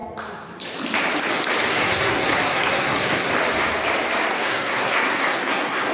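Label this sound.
audience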